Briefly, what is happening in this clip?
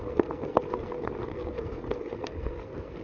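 A motor running steadily at a near-constant pitch, with scattered sharp clicks.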